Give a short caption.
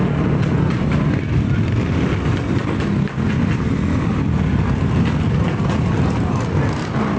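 A steady stream of small motorcycles and scooters riding past one after another. Their engines run in a continuous, overlapping drone.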